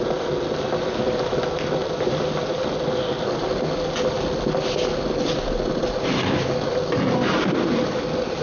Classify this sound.
Sound effects > Objects / House appliances